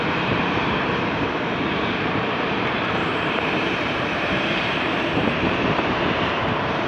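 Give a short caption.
Boeing 737-800's CFM56-7B turbofan engines running at taxi power: a steady jet whine and rushing hiss.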